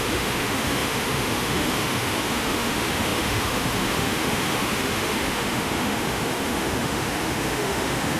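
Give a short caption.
Skykomish River white-water rapids rushing over rocks: a loud, steady rush of water that holds even throughout.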